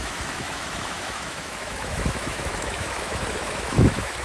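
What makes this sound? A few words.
stream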